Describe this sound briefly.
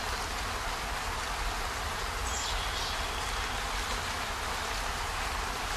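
Steady rain falling, an even hiss.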